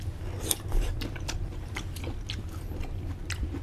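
A person chewing and biting crunchy food, with irregular crisp clicks, a few a second.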